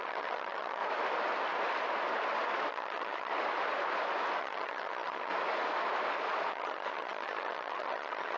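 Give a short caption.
Stream cascading in white water over boulders: a steady, unbroken rushing and splashing.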